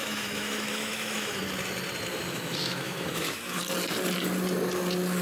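Hand-held immersion (stick) blender running in a pot of leek and burro banana soup, puréeing it smooth. Its steady motor hum drops a little in pitch partway through, dips briefly about three seconds in, then runs on with a busier, crackling churn from the blade in the soup.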